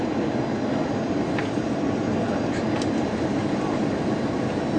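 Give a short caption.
Airbus A330 cabin noise on landing: a steady rumble of engines and airflow.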